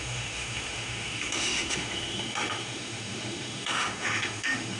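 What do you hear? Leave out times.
Oil sizzling in a kadai as fried tikiyas, done to golden, are lifted out with a steel slotted spoon. The spoon clicks and scrapes against the pan and plate a dozen or so times.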